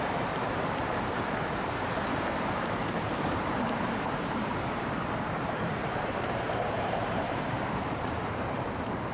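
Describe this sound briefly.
Road traffic: cars and trucks driving past on a multi-lane road.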